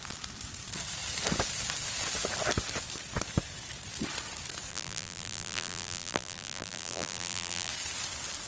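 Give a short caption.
Open campfire of twigs and green conifer boughs burning on snow.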